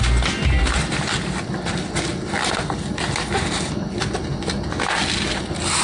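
A foil soup-mix packet crinkling and crackling as it is handled and opened, with scattered small clicks. Near the end a soft hiss as the dry mix is poured into a glass measuring cup of hot water.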